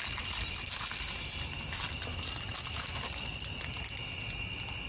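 Night insects calling steadily in two high, even tones, over a low steady rumble. A few light clicks and rustles of cardboard glue-trap packaging being handled and unfolded come in the first second or so.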